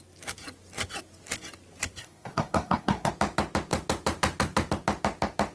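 Kitchen knife mincing Alaska pollock flesh on a cutting board. A few scattered taps come first, then from about two seconds in, rapid, even chopping of about six strokes a second.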